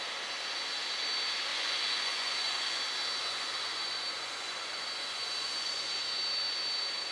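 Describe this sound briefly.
Boeing 767-300 freighter's jet engines running at low power while it taxis after landing.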